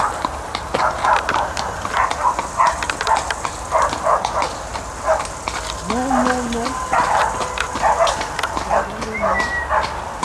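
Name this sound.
footsteps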